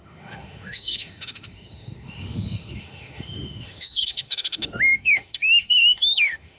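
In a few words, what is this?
magpie-robin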